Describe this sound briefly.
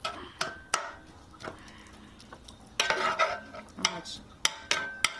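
Metal spatula knocking and scraping against an electric skillet as browning ground beef is chopped into crumbles.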